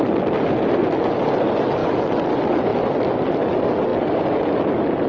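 Steady rushing noise of wind buffeting the microphone, mixed with the rumble of a train passing beyond the trees.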